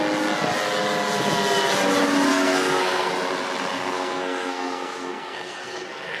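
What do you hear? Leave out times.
Paramotor's engine and propeller droning as the powered paraglider flies past low overhead, the pitch sweeping up and down with each of several passes.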